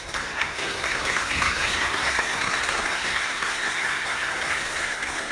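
A roomful of young novice monks applauding: many hands clapping together in a dense, steady patter.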